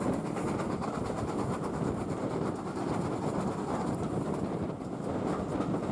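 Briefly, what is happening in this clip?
Steady rumble and rattle of a steam-hauled train's coach running on the rails, heard from an open carriage window.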